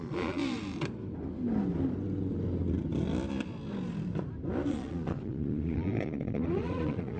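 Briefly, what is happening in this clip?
Several car and motorcycle engines at a car meet revving and running, their pitch repeatedly rising and falling, over a background of crowd voices.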